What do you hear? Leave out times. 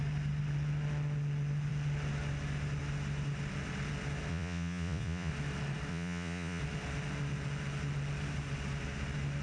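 Engine and propeller of a Wolf Pitts Pro aerobatic biplane running hard in flight, heard from a camera on the outside of the aircraft with air rushing past.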